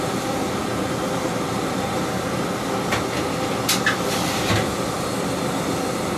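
Diesel railcar standing still with its engine idling, a steady hum heard from on board. A few short clicks come about three to four and a half seconds in.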